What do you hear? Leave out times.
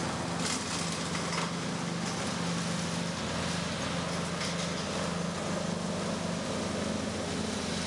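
John Deere riding lawn tractor running steadily while mowing, its engine and cutting deck giving a continuous drone, with a few brief ticks now and then.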